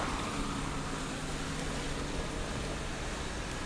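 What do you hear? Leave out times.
Toyota Land Cruiser's 4.2-litre turbo-diesel straight-six running as the truck climbs a dirt track and drives past.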